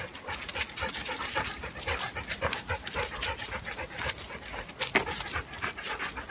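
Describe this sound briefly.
A dog panting while walking, with irregular crunching steps on a dry, leaf-strewn path.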